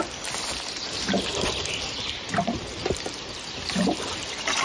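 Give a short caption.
Water from a heavy watering can splashing and sloshing onto a garden bed in uneven spurts.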